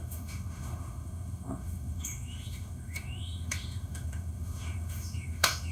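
Birds chirping in the background, a run of short sweeping calls starting about one and a half seconds in, over a steady low hum. A single sharp click sounds near the end.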